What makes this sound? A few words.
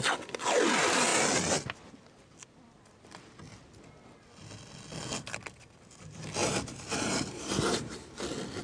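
masking tape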